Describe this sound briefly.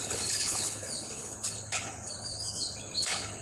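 Greater flameback woodpecker at a mirror: flurries of wing flapping and scattered sharp taps, two of them loud.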